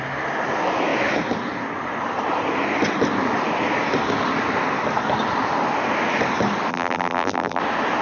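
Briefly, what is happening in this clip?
Road traffic from cars on the adjacent street, a continuous rush of tyres and engines.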